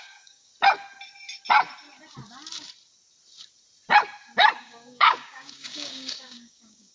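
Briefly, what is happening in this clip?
Village hunting dog barking in short, sharp, high barks, about a dozen spaced irregularly, at something hidden in the undergrowth where mice or snakes seem to be.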